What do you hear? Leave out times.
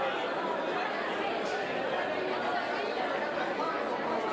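Crowd chatter: many people talking at once in a room, a steady babble of overlapping conversation with no single voice coming through clearly.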